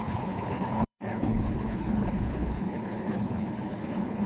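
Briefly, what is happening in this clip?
Steady road and engine noise inside the cabin of a moving car, a low, even rumble of tyres on the road.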